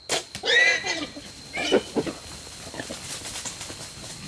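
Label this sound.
hog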